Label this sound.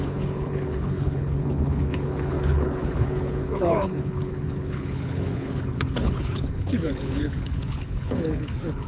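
engine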